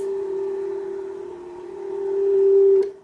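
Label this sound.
stepper motor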